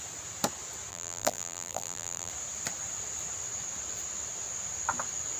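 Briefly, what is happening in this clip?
Machete chopping into a dry bamboo pole.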